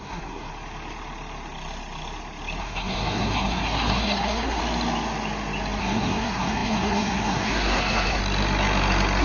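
ACE AX-124 backhoe loader's Kirloskar diesel engine running with a steady low hum, getting louder about three seconds in as the machine works.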